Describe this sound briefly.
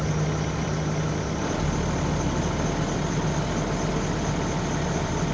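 1991–92 bus's diesel engine heard from the back seat inside the cabin, idling steadily.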